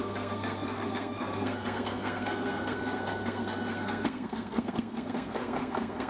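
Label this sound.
food processor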